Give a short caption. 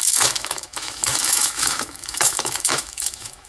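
Costume jewelry jangling and clinking as tangled metal chains and beaded necklaces are pulled apart by hand.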